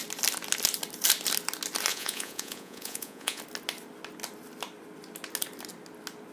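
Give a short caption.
Foil trading-card pack wrapper crinkling and tearing as it is opened by hand.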